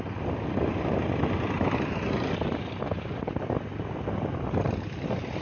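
Steady road noise from a moving vehicle: engine running with wind buffeting the microphone.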